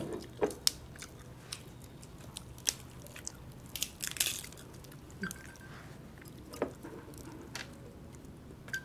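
A person chewing and biting food close to the microphone, with irregular short clicks and mouth noises.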